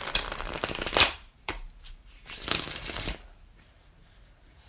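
Tarot cards being shuffled by hand, a dry riffling rustle in several bursts, the longest at the start, then stopping after about three and a half seconds.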